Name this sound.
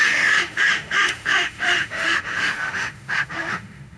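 duck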